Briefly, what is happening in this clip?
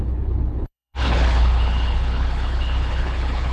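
Articulated lorry's diesel engine running as it reverses.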